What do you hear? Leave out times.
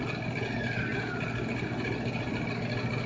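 A film soundtrack playing from a TV, picked up by a phone in the room: a steady rushing hiss with faint, wavering high cries gliding up and down, the screeches of the film's pteranodons.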